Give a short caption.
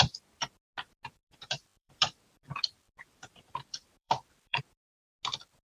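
Scattered, irregular clicks and taps of a computer keyboard and mouse being worked, a few quick clicks at a time with short pauses between.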